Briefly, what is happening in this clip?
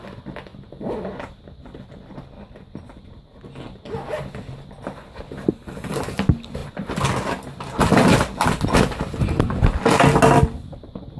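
A fabric backpack being handled and shaken out, with plastic toy capsules and foil packets tumbling and clattering onto a table.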